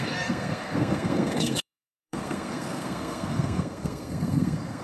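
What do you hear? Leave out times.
Wind on the microphone over outdoor ambience.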